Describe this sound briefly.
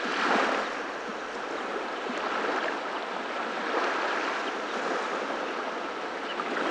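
Small waves breaking gently and washing up a sandy beach.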